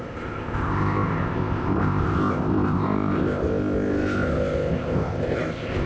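Dirt bike engine being ridden hard, revving up and down with the throttle, its pitch rising and falling every second or so.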